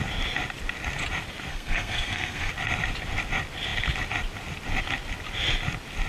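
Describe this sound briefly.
Footsteps crunching on packed snow, with trekking poles planted alongside, in an uneven walking rhythm.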